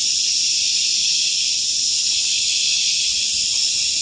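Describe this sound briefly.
Steady, dense insect chorus, a continuous high-pitched drone.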